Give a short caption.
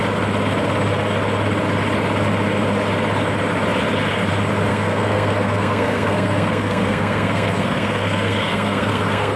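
AS532 Cougar military helicopter running on the ground with its rotors turning, its twin turboshaft engines giving a steady low drone with a faint high whine.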